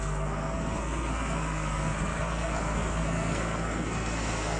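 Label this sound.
truck engine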